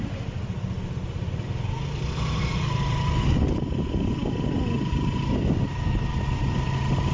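A small vehicle engine running steadily, heard from inside the vehicle as it rides along, with a thin steady whine joining in about two and a half seconds in.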